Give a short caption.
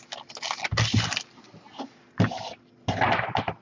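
Trading cards being thumbed through and sorted by hand: irregular quick clicks and dry rasps of card sliding on card, with now and then a light knock as cards or a stack are set down on the wooden desk.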